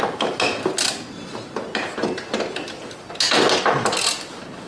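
Socket ratchet clicking in short, irregular runs as the nut on the alternator's positive terminal is worked loose, with a louder cluster of clicks and rattles about three and a half seconds in.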